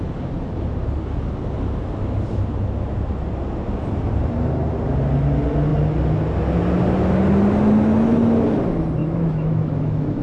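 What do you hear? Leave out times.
City street traffic: a steady rumble of passing cars.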